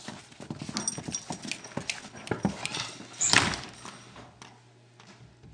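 Dog panting and whimpering among a run of clicks and scuffles. The loudest noise comes about three and a half seconds in, then it goes quiet.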